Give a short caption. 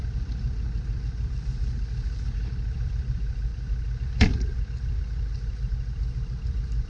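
Range Rover Classic's engine running steadily, a low rumble.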